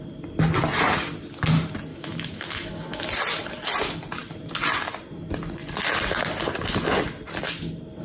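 Wrapper of a Panini Adrenalyn XL card pack crinkling and tearing as it is ripped open by hand, in a series of short rips, then rustling as the cards are pulled out.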